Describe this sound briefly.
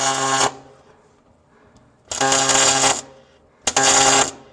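MIG welding arc on 3/16-inch aluminum plate.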